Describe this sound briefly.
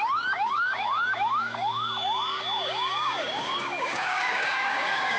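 Ambulance siren in a fast yelp.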